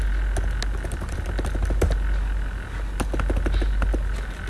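Computer keyboard keystrokes: irregular, scattered key clicks as keys are pressed one at a time, over a low steady hum.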